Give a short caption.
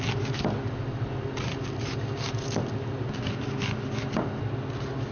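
Steady hum of kitchen machinery, such as an exhaust hood fan, running throughout.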